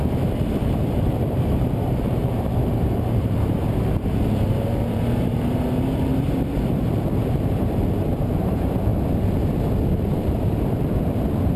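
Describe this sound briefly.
Air-cooled 3.6-litre flat-six of a 1990 Porsche 964 Carrera 2 running through a cup pipe, sport muffler and catalytic-converter bypass.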